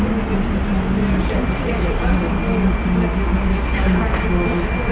Thorn House at Park Słotwiński, Krynica-Zdrój, Polska - (654 BI) talks at thorn house
Binaural recording of talks in a round thorn house / graduation tower in Park Slotwiński.
Recorded with DPA 4560 on Sound Devices MixPre6 II.
województwo małopolskie, Polska, 26 July 2020